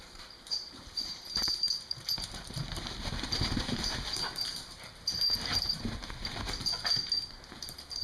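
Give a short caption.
A beagle and a poodle play-fighting on a tile floor: irregular clicks and scuffles of their claws and paws on the tiles.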